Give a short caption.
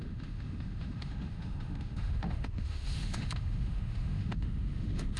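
Strong wind buffeting the microphone: a constant low rumble.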